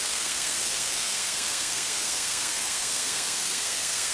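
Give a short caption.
Loud, steady static hiss like white noise, starting abruptly out of silence and strongest in the treble, with nothing else heard in it.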